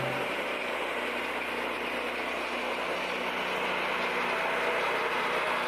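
Small engine of a portable sawmill running steadily at a constant speed.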